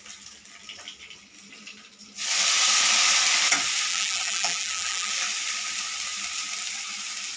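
A tempering of cumin and dried red chillies frying quietly in hot oil in a kadai. About two seconds in, chopped fresh coriander leaves go into the oil and set off a sudden loud sizzle that slowly dies down, then cuts off abruptly near the end.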